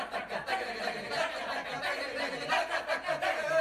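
A group of voices reciting konnakol, rapid spoken rhythmic syllables of South Indian vocal percussion, in a dense, fast unbroken stream.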